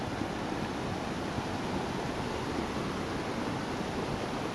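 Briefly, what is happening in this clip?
Torrent of muddy floodwater rushing past, a steady, loud rush of water.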